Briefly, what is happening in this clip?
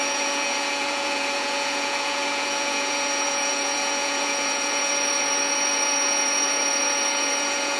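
Built-in electric air pump of a SoundAsleep Dream Series queen air mattress running steadily as it inflates the mattress: an even motor hum with a thin high whine above it.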